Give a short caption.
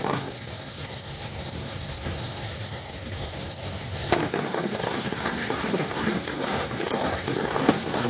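Chopped garlic frying in hot oil in a stainless-steel karahi.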